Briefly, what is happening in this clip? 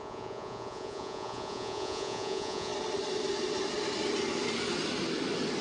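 Belgian NMBS electric multiple unit passing close along the platform track.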